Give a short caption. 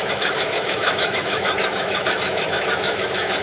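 An engine running steadily with a fast, even rhythm.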